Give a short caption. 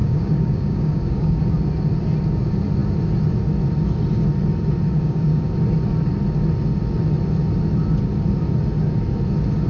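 Airbus A320 cabin noise on the ground: the jet engines idling with a steady low rumble and a thin, steady whine.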